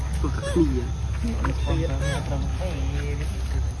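A person talking over a steady low rumble.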